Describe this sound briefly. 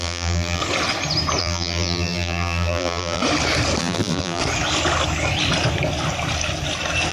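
Water splashing and sloshing in irregular bursts as a scuba diver in full gear wades in shallow spring water.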